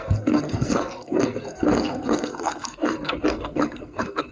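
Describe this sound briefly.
Close-miked chewing of a raw round green eggplant and other raw vegetables.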